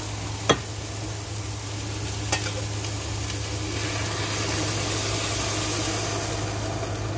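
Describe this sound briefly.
Vegetables sizzling in a pot with a few sharp metal clinks.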